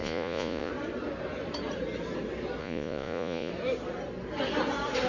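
Busy restaurant dining room: a steady hubbub of overlapping background chatter, with a few sharp clinks of dishes and cutlery.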